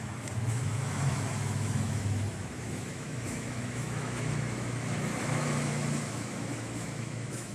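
Low engine rumble of a passing motor vehicle, louder from about half a second in and easing near the end.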